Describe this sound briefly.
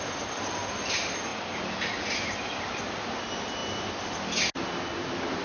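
Outdoor tropical ambience: a steady hiss with a faint high insect drone and a few short bird chirps.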